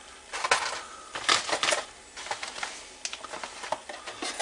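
Plastic bags and packs of fishing hooks rustling and crinkling as they are sorted through by hand, with scattered light clicks in short irregular bursts.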